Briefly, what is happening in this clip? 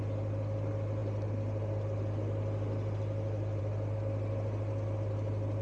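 Narrowboat's diesel engine running steadily under way: a constant low hum with a steady higher tone above it, unchanging throughout.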